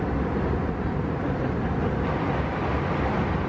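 Loud, steady rumble and rush of an airliner cabin, the jet engines and airflow running with no break.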